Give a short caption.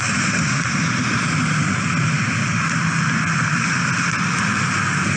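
Street-side rain runoff.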